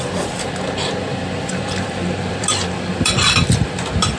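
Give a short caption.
A metal spoon clinking and scraping against a plate.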